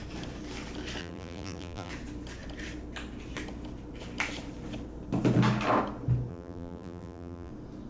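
Packaging being handled by hand: paper manuals rustling and a small cardboard box being opened, with scattered light clicks and taps. The handling gets louder for about a second around five and a half seconds in.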